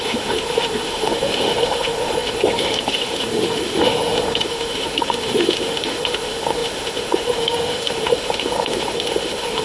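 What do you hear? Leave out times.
Underwater sound picked up through an action camera's waterproof housing: a steady muffled rush of water, dotted with many small irregular clicks and ticks. The uploader puts the clicking down to the camera taking still images while it records.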